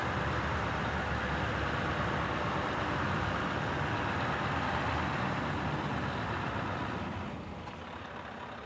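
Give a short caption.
Scania R500 truck's V8 diesel engine running as the heavy truck drives slowly over gravel.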